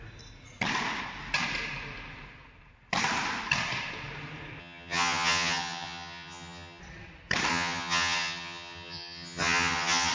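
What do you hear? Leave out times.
Frontenis rally.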